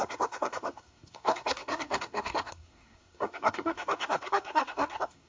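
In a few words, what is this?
scratchcard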